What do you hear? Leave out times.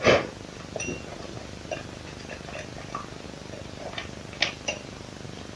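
Short, irregular scratches and clicks of a small brush and hands cleaning a Ruris 367 chainsaw.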